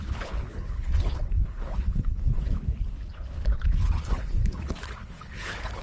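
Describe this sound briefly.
Wind buffeting the microphone in a low, uneven rumble, with small sounds of lake water lapping.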